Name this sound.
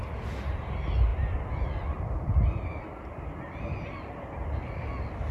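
birds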